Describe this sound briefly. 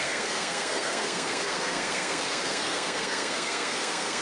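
Steady rain falling on leaves and wet pavement: an even hiss with no breaks.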